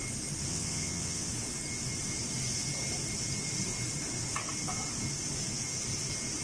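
Steady commercial-kitchen noise: a low fan hum under a continuous high hiss, with one short clink about four and a half seconds in.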